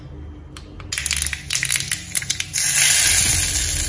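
Mustard seeds and a dried red chilli crackling in hot oil for a tempering (tadka). Popping begins about a second in, and a steady sizzle takes over near the end.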